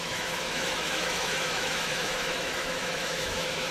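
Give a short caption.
Diced onions, celery and carrots sizzling in hot oil in a Le Creuset enameled cast-iron Dutch oven, a steady frying hiss.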